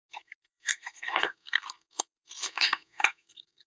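Paper pages of a hardback picture book rustling and crackling as fingers work at the edge to separate and turn a page: faint, irregular short crackles coming in two bunches.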